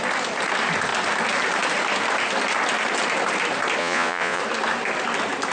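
Audience applauding: dense, continuous clapping that eases off slightly near the end.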